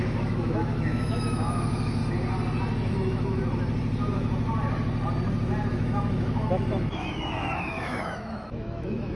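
A steady low mechanical drone that cuts off about seven seconds in. Then a Formula E electric race car passes, its motor whine high and falling in pitch.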